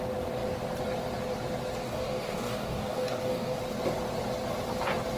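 Steady hum of a kitchen appliance or fan holding one constant tone, with a couple of faint clicks and one sharper clink near the end, as of a spoon against a pan.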